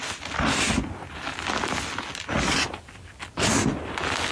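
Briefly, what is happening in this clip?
Blocks of gym chalk crushed and crumbled between bare hands over a heap of chalk powder.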